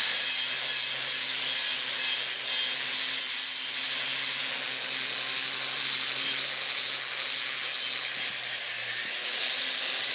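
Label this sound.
angle grinder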